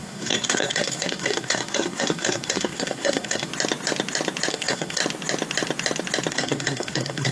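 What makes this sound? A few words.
clicking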